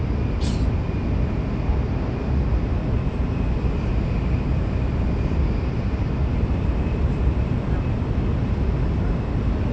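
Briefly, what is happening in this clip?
Interior running noise of an N700S-series Shinkansen at speed, heard inside the passenger cabin.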